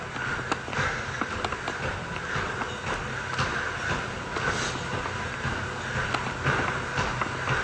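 Steady low hum and hiss of a large indoor space, with scattered light clicks.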